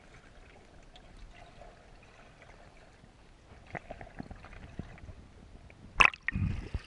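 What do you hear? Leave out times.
Muffled underwater sound of a freediver moving through a lake: water swishing and gurgling, with scattered clicks and knocks.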